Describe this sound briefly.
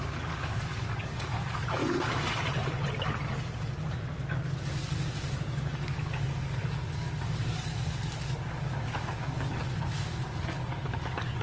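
Muddy ditch water sloshing and splashing as a person wades through it, over a steady low rumble.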